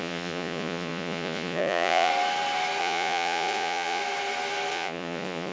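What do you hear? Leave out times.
JNR Class C62 steam locomotive train running with a steady noise, played back from a 1971 vinyl recording.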